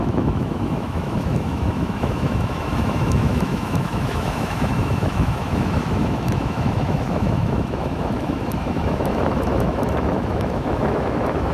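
Wind blowing across the microphone in a snowstorm: a loud, steady rush of noise, heaviest in the low end.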